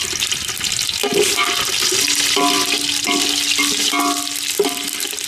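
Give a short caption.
Whole spices and green chillies sizzling as they fry in hot oil in a large metal pot over a wood fire.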